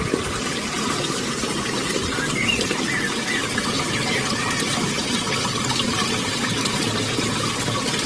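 Swimming-pool water running and trickling steadily.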